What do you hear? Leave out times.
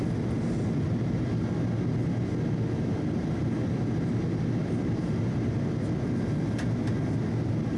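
Steady cabin noise of an Air France Boeing 777-200ER in descent: the low hum of its GE90 jet engines and the rush of air over the fuselage, heard from inside the cabin by the wing.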